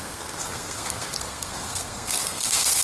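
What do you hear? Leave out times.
Rain falling steadily.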